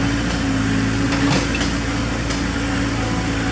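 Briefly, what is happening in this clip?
Kubota B3030 compact tractor's three-cylinder diesel engine running steadily while carrying a load of brush and a stump on its front loader forks.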